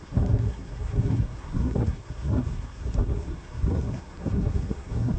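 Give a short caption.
Wind noise on the microphone of a bicycle-mounted camera while riding at speed on a wet road.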